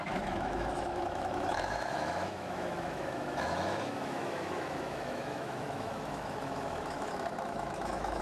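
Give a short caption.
A few sharp clicks.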